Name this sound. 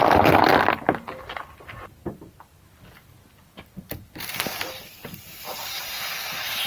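tyre crushing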